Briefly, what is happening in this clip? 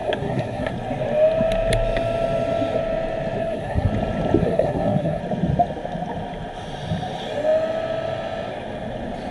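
Sound picked up by a camera underwater in a diving pool.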